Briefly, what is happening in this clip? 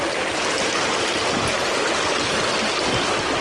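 Steady rushing of a shallow river running over a stony bed.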